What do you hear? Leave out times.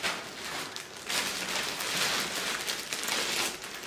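Plastic packaging being opened.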